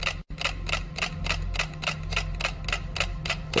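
About ten wind-up pendulum metronomes ticking on a shared swinging platform, a fast, even train of sharp clicks about five a second. The metronomes are mostly in step, pulling each other into sync, close to resonance.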